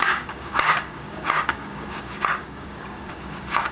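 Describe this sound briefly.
Kitchen knife slicing a grapefruit into rounds, its blade knocking on a wooden cutting board with each cut.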